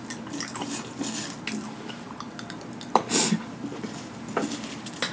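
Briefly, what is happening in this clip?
Close-up mouth sounds of someone chewing spicy tortilla chip crumbs.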